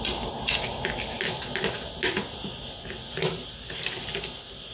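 Plastic smartphone parts and frames clicking and tapping against each other and the tabletop as they are handled and set down: a series of light irregular clicks, with one sharper knock about three and a half seconds in.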